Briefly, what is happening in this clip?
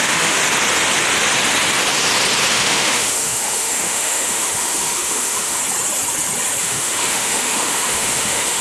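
Swollen, muddy creek in flood rushing over rapids.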